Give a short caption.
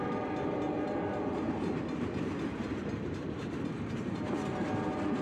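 Flatcars of a Norfolk Southern maintenance-of-way train rolling past close by, a steady loud clatter of steel wheels on rail.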